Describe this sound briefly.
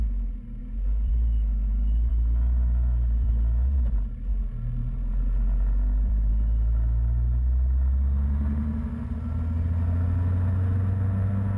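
Motorcycle riding on the road, heavy wind buffeting on the microphone over the engine.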